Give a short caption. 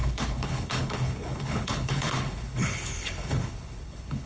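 A cloth rubbing and scrubbing over a leaded stained glass panel lying on a wooden workbench, with irregular clicks and light knocks as the panel and hands shift. Under it runs a steady low hum.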